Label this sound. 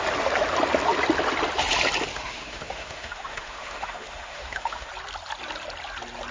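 river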